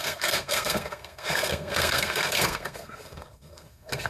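A cardboard Funko Pop vinyl figure box and its insert being handled: a run of clicks and knocks, loudest about two seconds in, then fainter ticks.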